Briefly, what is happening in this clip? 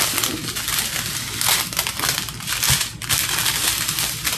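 Thin plastic strip of sealed diamond-painting drill bags crinkling as it is pulled out and unfolded by hand.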